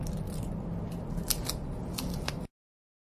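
A paper wipe rubbing and scraping around the rim of a camera lens guard, cleaning off residue, with several small sharp clicks as it is handled. The sound cuts off abruptly a little after two seconds in.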